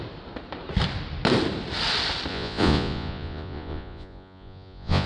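Aerial fireworks bursting overhead: about five sharp bangs, two of them close together near the end, with a hissing stretch around two seconds in.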